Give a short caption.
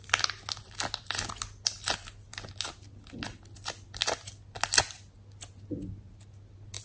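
Plastic piping bags filled with glitter slime being handled and squeezed out into a glass dish: irregular runs of crinkling and crackling plastic and sticky slime.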